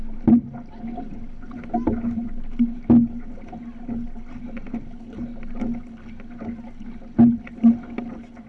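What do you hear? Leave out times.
Outrigger canoe under paddle: water slapping and splashing against the hull close by, with irregular sharp splashes from the paddle strokes over a steady low hum.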